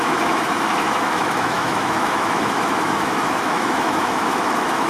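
Steady, even rush of distant road traffic, with no single vehicle standing out.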